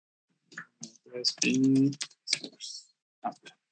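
Fingers typing on a computer keyboard, an irregular run of key clicks as a terminal command is typed. A man's voice gives a short hum about halfway through.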